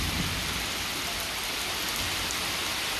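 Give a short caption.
Heavy rain pouring steadily onto thatched roofs, plants and waterlogged ground, a dense even hiss with a low rumble underneath.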